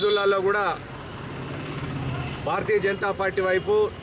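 A man speaking in a loud, close voice. He pauses for about a second and a half, and in the pause a steady low rumble comes through.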